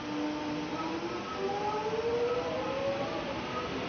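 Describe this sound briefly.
Alstom X'trapolis electric train pulling away and picking up speed.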